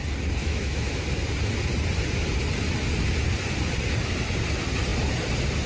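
Steady static hiss from the Necrophonic ghost-box app playing on a phone's speaker, with a low rumble underneath.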